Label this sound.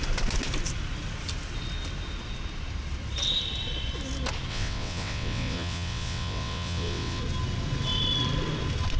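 pigeon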